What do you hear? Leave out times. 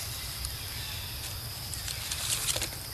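Forest ambience: a steady high-pitched insect drone.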